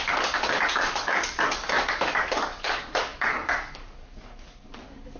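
Hand clapping by a few people, dense and uneven, stopping about three and a half seconds in; only a few faint clicks follow.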